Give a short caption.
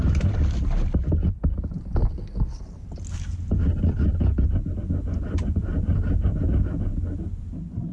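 Wind rumbling on the microphone over water lapping against a kayak hull, with scattered small knocks and clicks.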